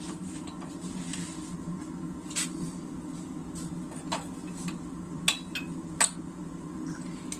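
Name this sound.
hammer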